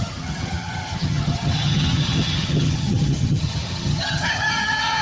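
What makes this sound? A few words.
rooster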